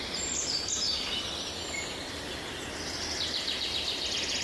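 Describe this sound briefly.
Songbirds singing.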